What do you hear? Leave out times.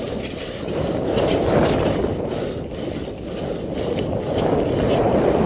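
Mountain bike descending a dirt trail at speed: the rolling noise of the tyres on the ground with sharp clicks and rattles from the bike over bumps, swelling and easing as the pace changes.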